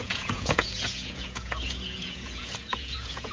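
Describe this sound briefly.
Young quail chirping and clucking softly in a cardboard box, with a steady chatter of other aviary birds behind them.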